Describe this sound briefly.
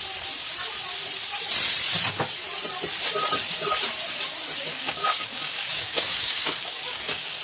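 Stirring and frying in an iron kadhai: a metal spatula scrapes and clicks against the pan over a low sizzle.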